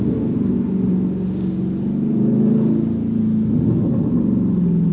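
The 392 Hemi V8 exhaust of a 2022 Dodge Charger Scat Pack under throttle while driving: the engine note climbs in the first second, holds, then falls away near the end as the driver eases off.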